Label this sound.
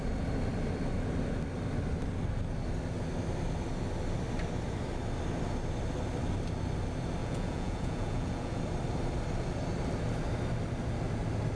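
truck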